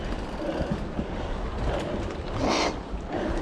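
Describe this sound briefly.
Mountain bike on a dirt forest singletrack: a steady low rumble of tyres and wind on the microphone, with the chain and frame rattling. Sharp knocks come over roots and bumps.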